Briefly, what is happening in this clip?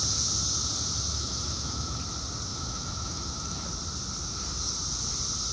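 Dense chorus of Brood X periodical cicadas: a steady high hiss with a lower, thinner steady whine beneath it, calls of more than one kind layered together.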